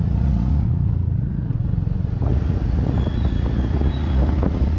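Steady low rumble of a vehicle running along the road.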